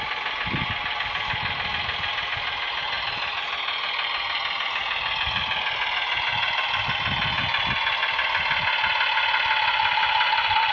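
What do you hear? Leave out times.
Simulated diesel engine sound from the onboard sound module of a radio-controlled G-scale Goose model railcar, played through its small speaker as the model runs, its pitch drifting up and down.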